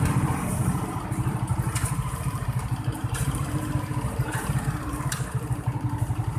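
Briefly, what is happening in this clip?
A vehicle engine runs with a rapid, even pulse, heard from on board the moving vehicle.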